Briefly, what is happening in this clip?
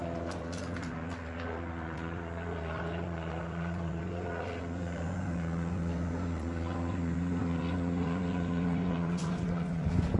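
Steady mechanical drone of a running machine, one low hum with several even overtones.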